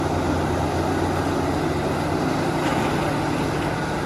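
Caterpillar 6015B hydraulic mining excavator running steadily under load, its diesel engine giving a constant low drone.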